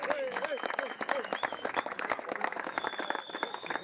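A group of people applauding, dense uneven clapping with voices calling out over it and a steady high whistle in the last second.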